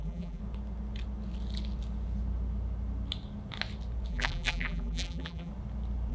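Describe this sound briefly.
Plastic piping bag of buttercream crinkling and clicking as it is handled and squeezed.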